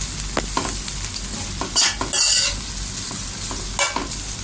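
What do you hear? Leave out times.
Fried rice with chopped hot dog and egg sizzling in a stainless steel pan, under irregular scrapes and clinks of a metal spoon stirring and tossing it against the pan.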